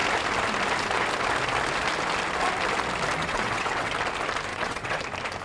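Crowd applauding, dying away near the end.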